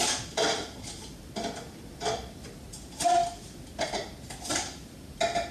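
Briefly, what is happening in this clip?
Cups being set down and stacked one on another: a run of light, irregular clicks and taps, some with a short ring.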